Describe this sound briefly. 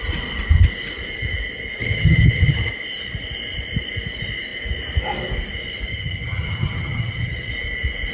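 A steady chorus of night insects trilling, holding several even high tones. Under it are scattered soft low thumps.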